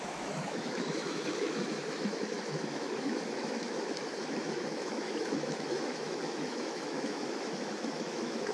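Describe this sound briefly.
Shallow creek running over a stony riffle: a steady rush and babble of flowing water.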